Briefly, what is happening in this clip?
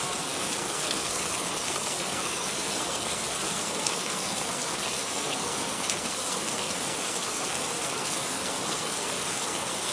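Steady rain falling: an even hiss, with faint drop ticks scattered through it.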